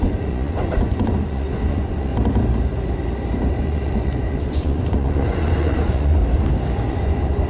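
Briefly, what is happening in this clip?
JR East E231-series electric train running along the track, heard from the cab.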